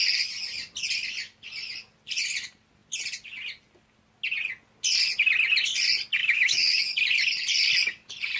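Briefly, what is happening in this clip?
Budgerigar chicks calling during hand-feeding.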